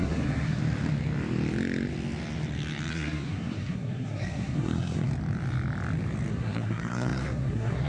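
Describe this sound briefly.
Motocross bikes' engines running hard as the bikes race past on the dirt track, rising and falling in pitch as the riders work the throttle, with one bike after another coming through.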